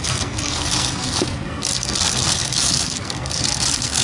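Plastic sleeves of store flower bouquets crinkling and rustling as they are handled, with one short tick about one and a half seconds in.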